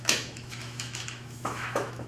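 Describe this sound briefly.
A large paper chart rustling and crackling in bursts as it is handled and pressed up against a wall, with a few sharp knocks, over a steady low hum.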